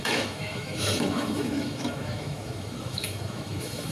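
Metal strainer ladle clinking against a stainless-steel bowl and pot, a sharp clink about a quarter second in and a softer one about a second in, as boiled dumplings are scooped from the hot water into a bowl of water. A steady low noise from the boiling pot runs underneath.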